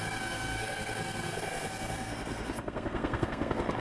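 Helicopter turbine whine and rotor drone heard inside the cabin, steady with fixed high tones. About three seconds in this gives way to the rapid, even beating of the main rotor blades of a helicopter flying past outside.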